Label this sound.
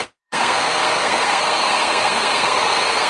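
hair dryer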